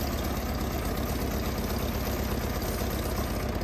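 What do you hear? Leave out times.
Farmall F-20 tractor's four-cylinder engine running steadily, with a rapid even beat.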